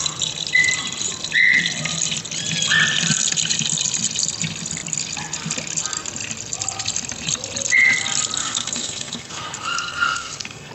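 Coolant being poured from a jug into a plastic coolant expansion reservoir: a faint trickle with a few short gurgles, refilling the cooling system. The pouring stops about a second before the end.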